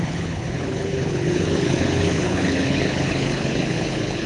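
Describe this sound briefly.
Street traffic.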